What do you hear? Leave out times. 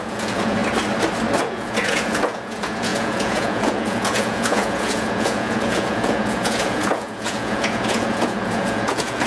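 Corrugated cardboard pizza boxes being folded at speed: a rapid, continuous clatter of flaps slapping, creasing and snapping into place as each box is folded and thrown onto the stack.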